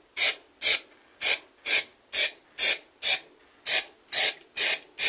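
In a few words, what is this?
spray can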